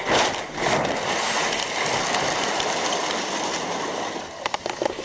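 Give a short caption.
Car crashing and rolling over, heard from inside the cabin.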